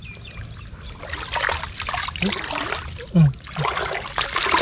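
Shallow muddy pond water splashing and sloshing as hands and a bamboo basket work through it, getting busier and louder from about a second in.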